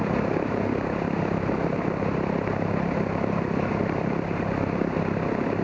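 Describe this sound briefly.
Ilyushin Il-14's Shvetsov ASh-82T fourteen-cylinder radial engine idling steadily while it warms up, its propeller turning.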